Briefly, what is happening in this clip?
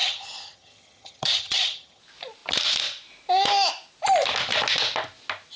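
A plastic Coke bottle squeezed again and again, crackling in short sharp strokes, and a baby giggling and squealing in reply.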